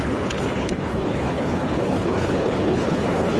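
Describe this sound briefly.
Steady rushing outdoor background noise, like wind on the microphone or distant traffic.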